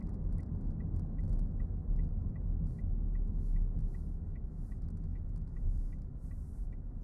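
Inside a car on the move: a steady engine and road rumble with the turn indicator ticking evenly, about two and a half ticks a second, signalling a left turn.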